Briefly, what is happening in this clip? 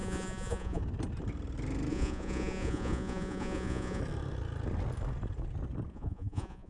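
Honda ATC 200 Big Red three-wheeler's single-cylinder four-stroke engine running steadily under way on a gravel road, with wind rushing over the microphone. The engine is running on vegetable oil in place of motor oil.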